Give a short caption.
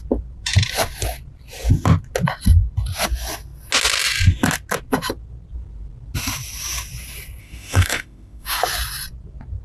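A knife slicing through moulded kinetic sand blocks: gritty crumbling and scraping as the sand is cut and falls apart, with sharp, irregular clicks as the blade strikes the hard table underneath.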